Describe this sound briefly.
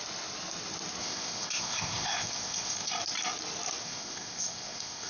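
Gram-flour pakoras deep-frying in hot oil in a kadhai.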